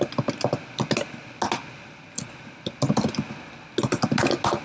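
Typing on a computer keyboard: runs of quick, irregular key clicks with a couple of short pauses between them.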